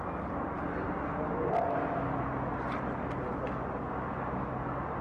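Steady outdoor background noise with a low, engine-like hum underneath. There is a brief louder sound about two seconds in, and a few sharp clicks a little later.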